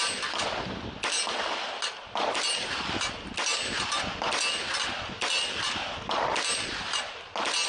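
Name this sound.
gunfire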